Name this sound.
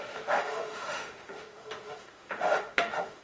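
wooden spoon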